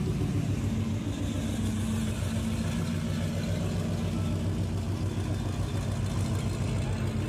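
An engine running steadily at idle: a continuous low drone that holds its pitch, with no revving.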